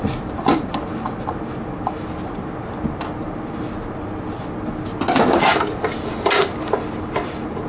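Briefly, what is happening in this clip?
An Akitio Thunder2 Quad drive enclosure's case being handled: scattered clicks, knocks and rattles in clusters as its front cover and latch are pressed and pried and the case is tipped over and set back down, while the cover will not come off.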